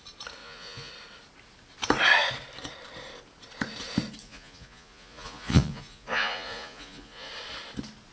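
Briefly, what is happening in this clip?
A solid honeycomb rubber electric-scooter tire being pushed and stretched by hand onto its wheel rim: several sharp knocks and short stretches of rubbing and scraping as the rubber is forced over the rim.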